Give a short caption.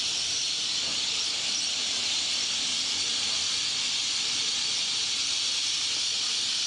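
A large flock of lorikeets calling in flight, many high-pitched calls merging into one steady, continuous din.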